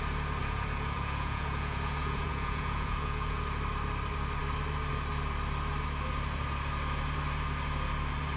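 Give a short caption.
Side-by-side engine idling steadily.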